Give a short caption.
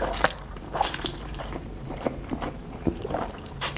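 A person slurping and chewing fried instant noodles eaten with chopsticks: irregular slurps, with smacking and chewing noises between them.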